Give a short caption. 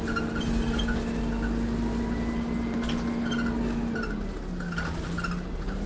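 ADL Dart single-deck bus heard from inside the passenger saloon while driving.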